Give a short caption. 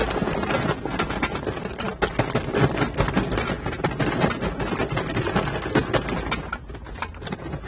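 Charcoal briquettes pouring from a paper bag into a metal chimney starter.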